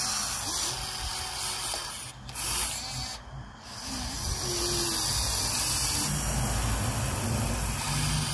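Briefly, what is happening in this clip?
Huina 1580 RC excavator's small electric motors and gearboxes whirring in stop-start runs as the boom, arm and metal bucket move, with gravel scraping and rattling as the bucket digs.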